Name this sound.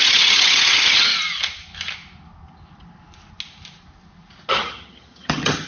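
ratchet wrench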